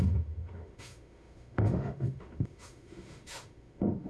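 A portable gas stove set down on a wooden tabletop with a knock and a short scrape, then more knocks and rubs as dishes are put down on the table, about two seconds in and again near the end.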